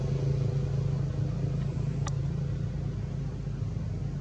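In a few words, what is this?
engine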